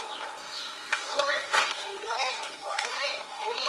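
Children's voices calling and chattering at a distance: short, high-pitched cries that come and go, starting about a second in.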